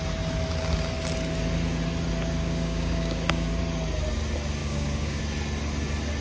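Car engine running with steady road noise, its note dropping lower about four seconds in. A single light click a little past halfway.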